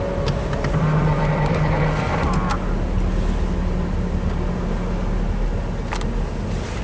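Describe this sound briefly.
Car running, heard from inside the cabin: a steady low rumble.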